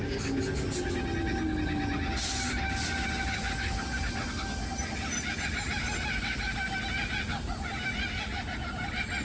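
Sydney Trains Tangara electric train pulling out of the platform and gathering speed, with the whine of its electric traction equipment and the running of wheels on rail. There is a short hiss about two seconds in.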